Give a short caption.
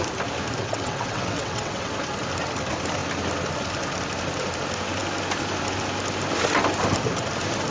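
Off-road vehicle creeping along a rough dirt track: a steady engine and road noise with scattered knocks and rattles.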